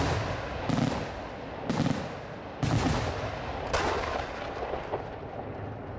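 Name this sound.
fireworks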